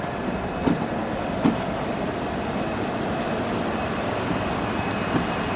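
Southern Class 377 electric multiple unit at the station: a steady rumble with two short knocks about one and two seconds in.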